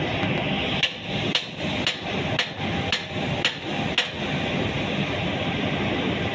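Seven sharp metal-on-metal hammering blows, about two a second, driving at a bolt jammed in a rotary cement packer's impeller, over a steady din of running machinery.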